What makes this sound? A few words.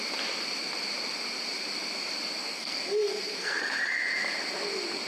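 ground pigeon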